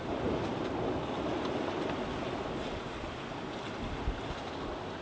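Sailboat under way at sea: a steady rush of wind and water, with wind buffeting the microphone, easing a little toward the end. A single brief knock about four seconds in.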